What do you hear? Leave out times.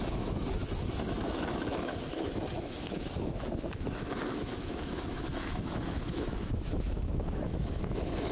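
Loud, steady wind rush buffeting a handheld camera's microphone as the filmer rides down a ski slope at speed, mixed with the hiss of sliding over packed snow.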